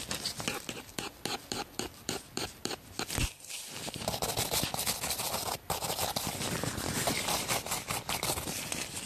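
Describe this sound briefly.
Close-miked ASMR grooming sounds against a phone's microphone: sharp taps and clicks, some in quick runs, alternating with soft rubbing and scratching strokes.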